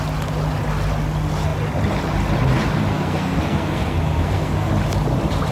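Jet ski engine running steadily out on the water, a low even drone.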